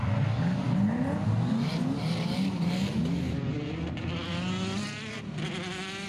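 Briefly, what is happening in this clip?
Rally car engines revving hard as cars pass one after another, the pitch sweeping up and down with throttle and gear changes.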